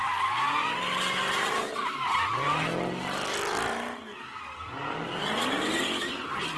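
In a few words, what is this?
car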